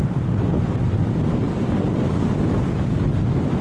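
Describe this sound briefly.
Wind rushing over the microphone of an action camera mounted on a radio-controlled sailplane in gliding flight: a loud, steady, deep buffeting rush of airflow.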